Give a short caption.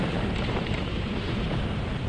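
Wind buffeting the microphone while moving along a road.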